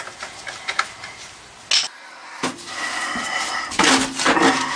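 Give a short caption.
Hand work on an oil-fired boiler's sheet-metal top: rubbing and scraping with scattered clicks and knocks of tools and metal parts.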